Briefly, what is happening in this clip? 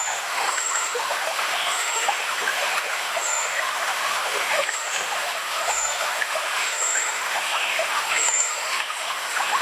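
A stream trickling and babbling steadily over stones.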